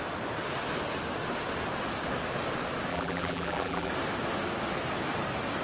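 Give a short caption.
Steady rushing wash of waves and surf, with a little wind.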